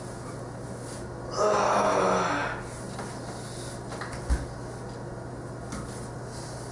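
A person's breathy, strained vocal sound, about a second long, a couple of seconds in, then a single short low thump, over a steady low hum.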